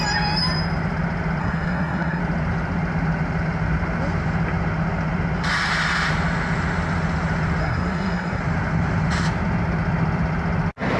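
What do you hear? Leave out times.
Colas Rail Freight Class 56 and Class 70 diesel locomotives idling with a steady low hum.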